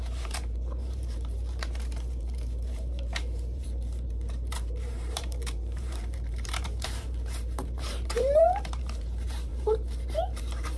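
Small scissors snipping through notebook graph paper in short, irregular cuts, over a steady low hum. About eight to ten seconds in come a few brief rising voice sounds, the loudest moments.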